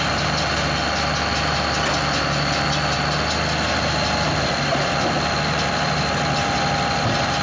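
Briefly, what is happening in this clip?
A Case IH 956XL tractor's diesel engine running steadily while it drives a Criap Midi-Baler 85 baler-wrapper combination through a bale wrapping cycle.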